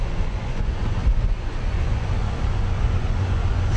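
Cabin noise of a 2006 Range Rover Sport Supercharged on the move, heard from inside: a steady low rumble from its supercharged 4.2-litre V8 and the tyres on the road.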